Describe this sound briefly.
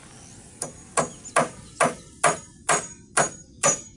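Hammer blows driving nails into the timber floorboards of a wooden cabin. There are a few scattered blows.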